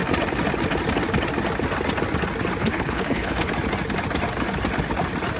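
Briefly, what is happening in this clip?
Several small vintage stationary engines running together, a steady rapid clatter of exhaust beats and open moving parts.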